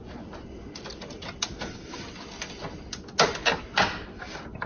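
Hands working the upper radiator hose off its connection at the radiator, making scattered sharp plastic clicks and taps, with two louder knocks about three and four seconds in.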